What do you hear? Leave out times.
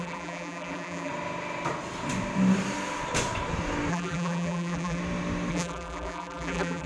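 Hydraulic fly ash brick press running through a pressing cycle: a steady machine hum with a series of metallic clanks and knocks as the press and mould move and a row of freshly formed bricks is pushed out onto the pallet.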